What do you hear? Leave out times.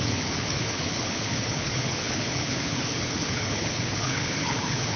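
Water pouring into a koi pond, a steady splashing and churning at the surface.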